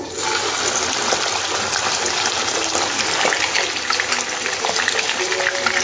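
Hot cooking oil sizzling and crackling as raw chicken pieces are laid into the pan, the sizzle starting about half a second in and holding steady.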